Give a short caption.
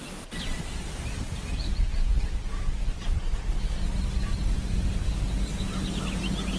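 Outdoor nature ambience.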